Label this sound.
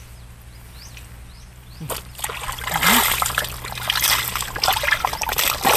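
mud sloshing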